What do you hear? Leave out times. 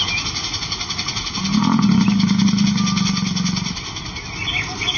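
A lion gives two low, pulsing calls.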